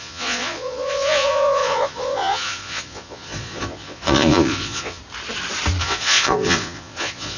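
Chickens clucking, with one long drawn-out call starting about half a second in and held for about a second and a half. Two sharp knocks come about four and six and a half seconds in, the second the loudest.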